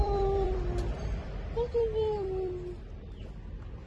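A piglet's two drawn-out, whining calls, each falling slowly in pitch and lasting about a second; the second comes about two seconds in.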